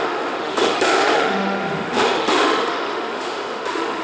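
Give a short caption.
Squash ball being hit back and forth.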